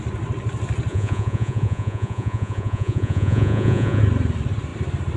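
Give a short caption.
A small motorcycle engine running as the bike rides slowly over a rough dirt road.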